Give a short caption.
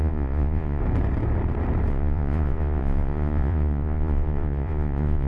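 Zefiro 40 solid rocket motor firing at full thrust: a loud, steady, deep rumble with a thin crackle of sharp pops throughout.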